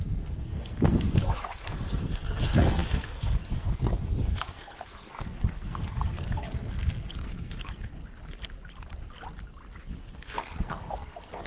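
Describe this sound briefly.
Water sloshing and splashing around a person wading in waders and working a crab dip net.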